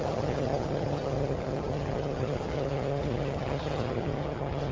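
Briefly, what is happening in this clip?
Steady driving noise of a car moving at an even speed: tyre, engine and wind noise blended into a constant low rumble that does not change.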